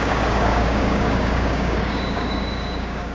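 Road noise inside a moving Sprinter van's cabin: a steady low rumble with tyre hiss, fading away near the end.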